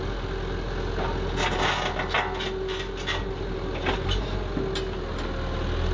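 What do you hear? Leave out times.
Komatsu HB 215 LC hybrid excavator running steadily, its engine hum and hydraulics carrying a steady whine, while the grapple handles boulders.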